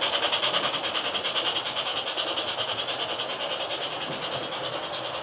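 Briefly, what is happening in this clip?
HO-scale model trains running on a layout: a steady rolling and whirring of wheels and motors on the track with fine rapid clicking.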